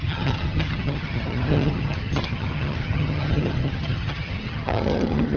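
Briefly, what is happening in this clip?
Mountain bike riding down a rocky sandstone trail: wind buffeting the microphone over the rumble of tyres on rock and dirt.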